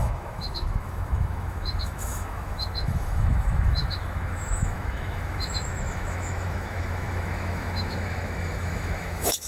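Wind rumbling on the phone's microphone while a small bird repeats a short double chirp; near the end, one sharp crack as a driver strikes a golf ball off the tee.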